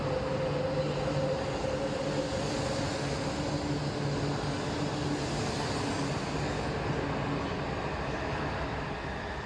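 16-car E4 series Max double-deck Shinkansen departing and accelerating past the platform: a steady rush of wheels and air with a slowly rising whine. The sound eases off near the end as the last car goes by.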